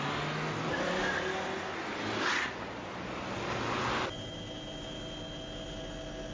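Police cars driving off, with tyre and engine noise and a car passing by about two seconds in. From about four seconds in, a helicopter's steady engine hum and whine takes over. A siren begins just before the end.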